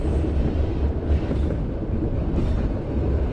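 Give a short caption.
EN57 electric multiple unit running along the track.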